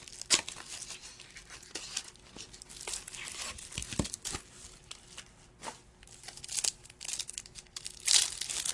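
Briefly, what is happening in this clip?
Plastic pack wrapping and a clear card sleeve crinkling while trading cards are handled, in irregular rustles with scattered sharp clicks. There are a few louder knocks.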